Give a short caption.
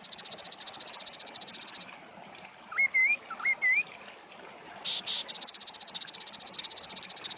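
Kaso-kaso bird singing vigorously in a repeating cycle: a few short, rising whistled notes.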